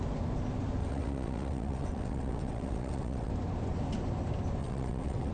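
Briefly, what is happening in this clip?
Heavy motorhome on the move: a steady low engine drone with road noise.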